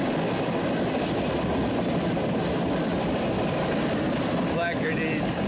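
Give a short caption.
Empty crude oil tank cars of a BNSF freight train rolling past: steady, loud noise of steel wheels on rail.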